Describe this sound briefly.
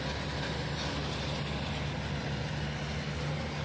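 Engine of a tracked rice-sack transport cart running steadily as it drives past, a low, even hum.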